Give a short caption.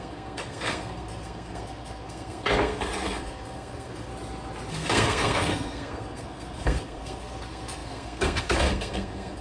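Metal baking pans and the oven rack clattering as a pie and a bundt cake are lifted out of a gas oven: a handful of separate knocks and scrapes.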